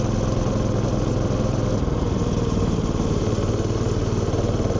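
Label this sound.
small engine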